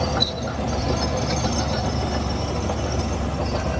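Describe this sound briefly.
Crawler bulldozer's diesel engine running steadily under load as it pushes sand, with occasional high squeals from the tracks.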